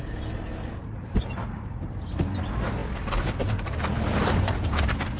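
Footsteps crunching on loose gravel, irregular, starting about halfway through and getting louder near the end, over a steady low rumble.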